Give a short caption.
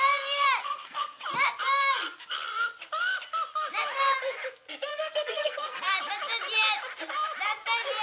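Tickle Me Elmo plush toy's recorded laughter, high-pitched and almost unbroken, set off by pressing the button on its foot, with young children giggling along.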